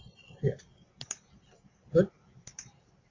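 A few sharp, isolated clicks of a computer mouse as a document is scrolled, spread out with gaps between them.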